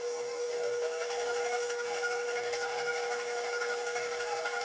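Electric stand mixer running with its flat paddle beating a thick almond cream (frangipane) of butter, almond powder, sugar and egg. A steady whine over a rough churning noise, with a second, higher tone joining about a second in.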